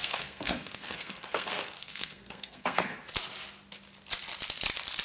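Rustling and crinkling of a trading-card pack and its cards being handled: the pack opened and the cards slid out and flipped through in a run of scraping swishes, with a brief lull about four seconds in.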